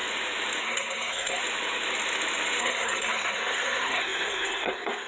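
A pepper grinder being twisted over a frying pan gives a run of quick ratcheting clicks for a couple of seconds, over the steady sizzle of sliced chicken frying. Two sharp knocks come near the end.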